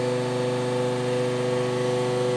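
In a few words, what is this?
honing machine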